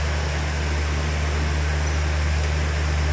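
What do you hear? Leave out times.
A steady low mechanical hum over an even rushing noise, with no breaks or strikes.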